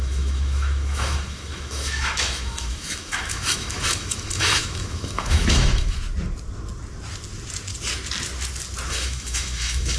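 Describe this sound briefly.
A dog searching along a line of small metal buckets on a concrete floor: scattered light ticks and clinks.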